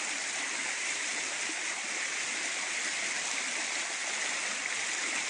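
Creek water rushing steadily over a small ice-jam waterfall about a foot high, where forming ice has squeezed the flow into a narrow open channel.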